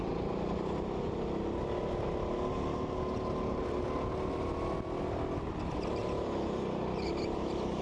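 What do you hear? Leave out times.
Go-kart engine under way, heard from the driver's seat, its pitch rising and falling as the kart speeds up and slows for corners, over a steady low rumble.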